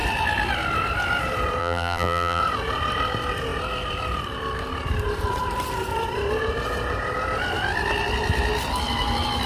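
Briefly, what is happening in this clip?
Brushless motor and gear drivetrain of an Element RC Enduro scale crawler (Hobbywing 1800kv Fusion) whining as it drives, its pitch falling and rising several times with the throttle.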